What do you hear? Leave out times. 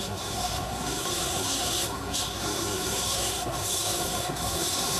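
A four-jaw chuck tightened with its key, a few faint clicks.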